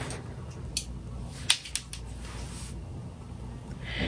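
A few light clicks and taps from handling a makeup brush and eyeshadow palette, spread over a couple of seconds, over a steady low hum.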